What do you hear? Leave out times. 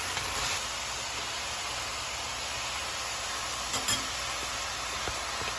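Duck pieces sizzling and steaming in a hot stainless-steel pot, stirred with a wooden spatula, with now and then a sharp knock of the spatula against the pot.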